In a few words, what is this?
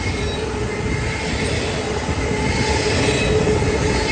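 freight train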